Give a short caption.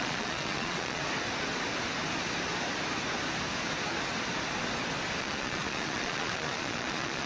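Steady rush of fast river water and a low waterfall.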